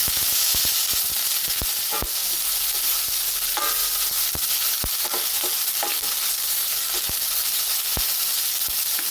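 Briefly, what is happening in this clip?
Diced red onions sizzling as they fry in a stainless steel pan. The sizzle is loud and crackling as they go into the hot pan.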